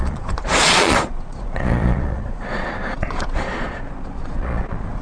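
A short, sharp breath about a second in, then quiet rustling and light clicks of paper sticky notes being peeled off a pad and pressed on.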